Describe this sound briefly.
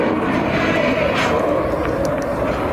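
F-16 fighter jet's engine heard from the ground as the jet manoeuvres overhead: a loud, steady rush of jet noise.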